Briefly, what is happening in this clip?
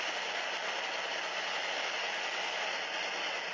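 Train running at speed through a rail tunnel: a steady, loud rushing noise of wheels on rails and moving air, closed in by the tunnel walls.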